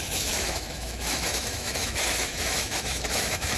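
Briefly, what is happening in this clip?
Paper towel wiping and scrubbing across a vinyl floor, a series of repeated rubbing strokes with paper rustling, while debris is cleaned up around a toilet flange.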